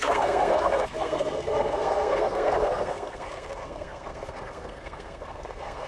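Gas from a lighter-refill can, sold as LPG, bubbling out through soapy water and building a mound of foam, a rushing, bubbling noise. It is louder for the first few seconds, with a short break about a second in, then goes on more softly.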